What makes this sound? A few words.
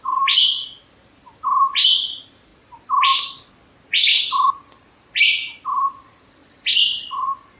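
bird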